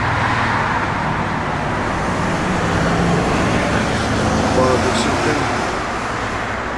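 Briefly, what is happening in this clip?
Steady road traffic noise.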